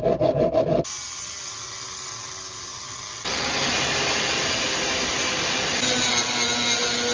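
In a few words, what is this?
metalworking tools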